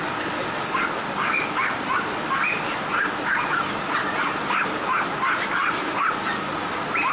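Dogs barking in short, high, irregular yaps, two or three a second, thicker and louder from about halfway through, over steady background noise.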